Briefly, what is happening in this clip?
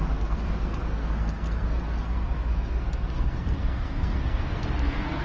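Road traffic noise.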